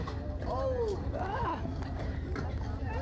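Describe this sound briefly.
Stunt scooters rolling and clacking on concrete, with sharp knocks from tricks and landings, over background chatter from onlookers.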